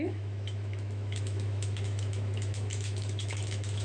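Mustard seeds crackling and popping in hot oil in an appe pan: scattered small pops that grow thicker from about a second in, over a steady low hum.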